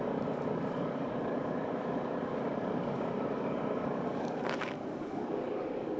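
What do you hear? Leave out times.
Heavy truck's diesel engine idling steadily.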